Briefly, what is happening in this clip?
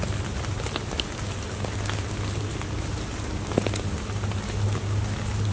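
Steady rain falling in woodland, an even patter with scattered individual drops standing out.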